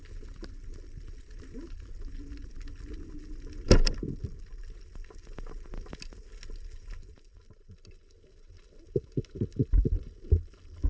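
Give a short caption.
Underwater sound picked up by a camera in a waterproof housing.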